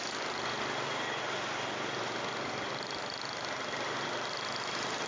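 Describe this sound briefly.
Steady engine noise of road traffic.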